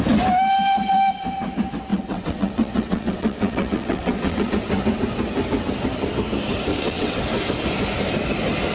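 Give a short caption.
Steam train passing close by: BR Standard Class 4 tank locomotive 80136 hauling coaches with a rapid rhythmic beat and the rumble of wheels on rails.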